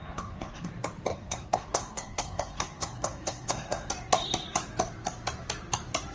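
Knife mincing banana flower, a steady run of sharp chops about four a second that begins about half a second in.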